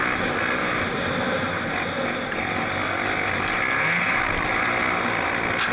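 Quad bike (ATV) engine running hard at speed, heard from onboard the riding quad, its pitch rising and falling as the throttle is worked, easing slightly about two seconds in.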